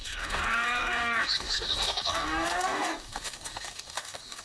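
Farm animal calls, a long steady call followed by a second, falling call.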